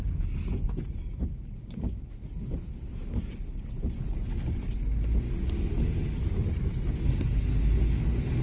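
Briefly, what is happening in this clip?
Steady low rumble of wind buffeting the microphone on a moving vehicle, mixed with road and engine noise.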